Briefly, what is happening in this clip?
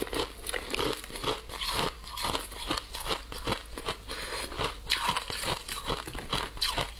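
Close-miked biting and crunching of chunks of coloured frozen shaved ice, a dense, unbroken crackle of ice breaking between the teeth.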